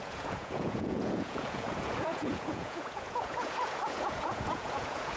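Wind buffeting the microphone over lapping, splashing lake water as dogs swim. In the middle comes a run of short, high-pitched dog whines and yips.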